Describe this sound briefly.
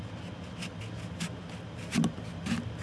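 A small knife cutting through a whole lemon on a wooden cutting board: a series of soft slicing strokes.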